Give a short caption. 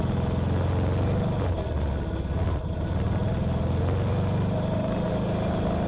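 Kawasaki Brute Force 750 ATV's V-twin engine running as it is ridden.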